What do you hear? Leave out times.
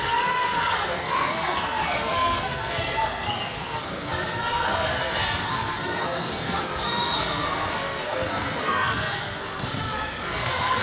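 Basketball game on an indoor hardwood court: the ball dribbling and players calling out, echoing in a large hall.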